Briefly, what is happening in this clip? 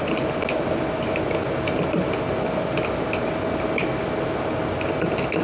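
Light, scattered clicks and ticks of a small Phillips screwdriver turning screws into a quadcopter's plastic motor pod.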